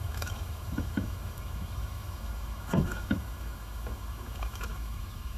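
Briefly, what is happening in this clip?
Cleaver-style knife chopping mini sweet peppers on a wooden cutting board: scattered knocks of the blade on the board.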